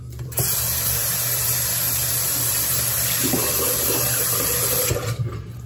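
Bathroom tap running hard for about four and a half seconds, turned on just under half a second in and shut off abruptly, as a washcloth is wetted under it.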